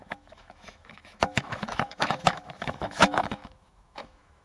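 Handling noise from a toy foam-dart blaster and the camera held with it: a quick, irregular run of sharp clicks and knocks lasting about two seconds, then one last click.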